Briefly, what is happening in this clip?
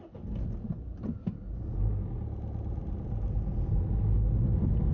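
A car pulling away from a standstill and driving along a road, heard from inside the car.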